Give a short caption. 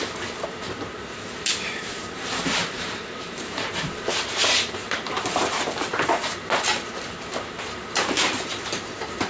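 Fabric and reflective lining of a collapsible photo light tent being pulled and tucked over its frame.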